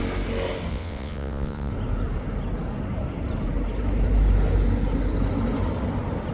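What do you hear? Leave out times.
City street traffic.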